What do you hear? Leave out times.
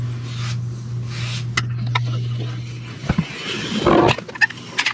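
Caulk gun in use on door trim.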